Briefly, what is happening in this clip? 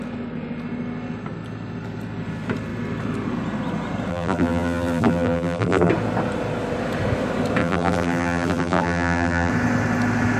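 Wheeled excavator's diesel engine running under working load while it digs sand. Its note swells and eases as the hydraulics work, and a few sharp knocks come from the machine.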